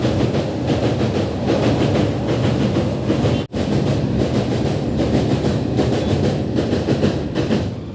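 Freight train wagons clattering loudly across a steel truss railway bridge, the wheels clicking over the rail joints. The sound cuts out for an instant a little past a third of the way in, and eases near the end as the brake van at the tail passes.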